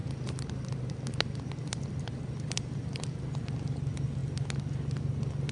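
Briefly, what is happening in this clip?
Campfire of burning firewood crackling, with irregular sharp pops of varied loudness over a steady low rumble.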